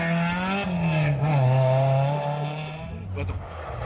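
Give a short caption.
Rally car engine revving hard.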